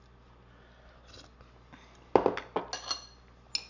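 A metal spoon and a glass bowl knocking and clinking: one loud knock a little past halfway, then a few sharp, ringing clinks.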